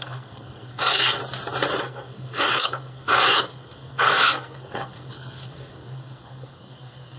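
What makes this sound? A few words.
knife stropping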